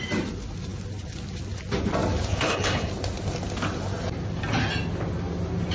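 Frying pan of creamy tomato sauce being tossed and shaken on a gas stove, with a handful of knocks and clatters of the pan against the burner grate over a steady low hum.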